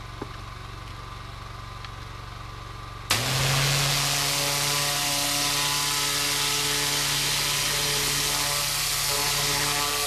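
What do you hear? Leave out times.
Engine-driven 4,000 PSI pressure washer with a zero-degree tip, spray hissing hard against a wet deer hide with the engine running under load.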